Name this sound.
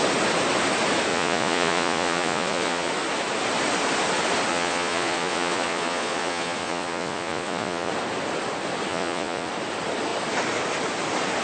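ocean waves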